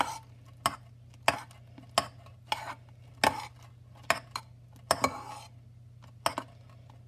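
A spoon stirring glue and shaving foam in a mixing bowl, knocking against the bowl's side roughly every half second to a second, with a longer gap near the end.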